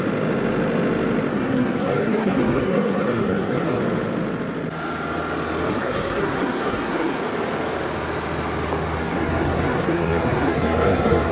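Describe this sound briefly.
Diesel engine of compact heavy equipment running steadily.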